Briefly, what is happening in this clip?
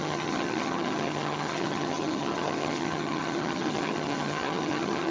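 Bench grinder running with a steel workpiece pressed against the spinning wheel: a loud, steady grinding and rubbing noise.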